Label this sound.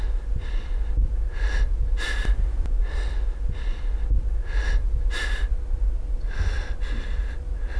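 breathing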